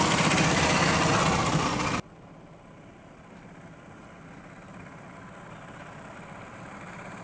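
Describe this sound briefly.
Gmade GS02F Buffalo RC scale truck driving close by, a loud steady engine-like running sound.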